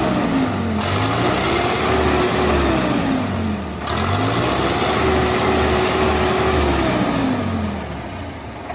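Preet 6049 Super tractor's four-cylinder inline-pump diesel engine being revved with the foot throttle. A rev falls away at the start, then it rises twice more, each time holding high for a second or two before dropping back. Near the end it settles to a steady idle.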